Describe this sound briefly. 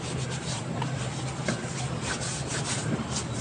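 Hands rubbing and squeezing damp, crumbled gym chalk, cornstarch and charcoal powder.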